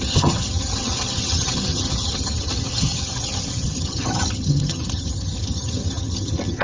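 Food frying in a pan, a steady sizzle, with one sharp knock near the end.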